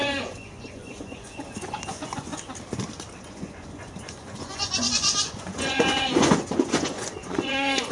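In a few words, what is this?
animal calls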